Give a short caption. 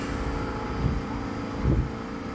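An R46 subway train rolls slowly past with a steady motor hum.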